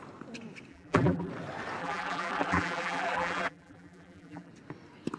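Tennis ball struck with a racket, then a second sharp hit about a second later, followed by a stadium crowd applauding for about two and a half seconds. The applause cuts off abruptly, and a few faint taps follow near the end.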